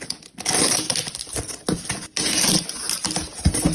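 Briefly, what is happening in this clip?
A cardboard shipping box being opened by hand: packing tape tearing, cardboard flaps scraping and rustling.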